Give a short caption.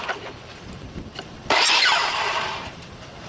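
Electric mitre saw cutting black poly pipe into short lengths.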